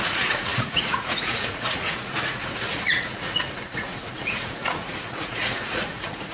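A cloth wiping the glass of a mirror: repeated rubbing strokes with short, high squeaks of cloth on glass, the loudest squeak about two and a half seconds in. The cloth is wiping a drawn staircase off the mirror.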